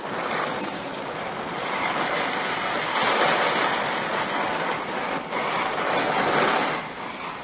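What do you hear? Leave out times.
DHC2000 oxyacetylene torch flame hissing steadily while gas-welding a chromoly tube joint with filler rod.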